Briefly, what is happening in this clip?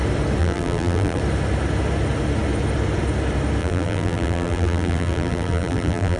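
Helicopter in flight heard from inside the cabin: a loud, steady drone of engine and rotor, deepest at the low end.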